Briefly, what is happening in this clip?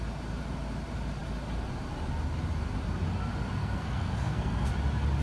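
Cabin noise of a Mercedes-Benz O405G articulated bus: its diesel engine and drivetrain run steadily.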